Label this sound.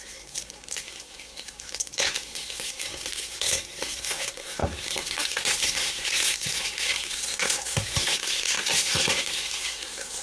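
bubble wrap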